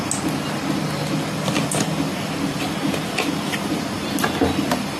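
Cooking oil heating in a pan, giving scattered small crackles and ticks over a steady low hum.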